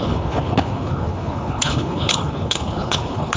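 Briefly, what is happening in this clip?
A hiker walking on a rough trail.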